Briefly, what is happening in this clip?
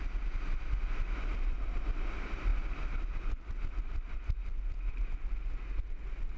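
Wind rushing over a helmet-mounted camera's microphone, with a mountain bike's knobby tyres rolling over a loose dirt trail: a steady, loud rumble and rush.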